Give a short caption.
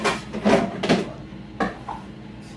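Plastic bottle of fabric medium being handled at its cap.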